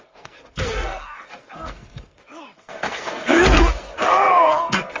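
A voice groaning and moaning in distress several times, with the longest and loudest moans about three and a half to five seconds in, and low dull thumps at some of the onsets.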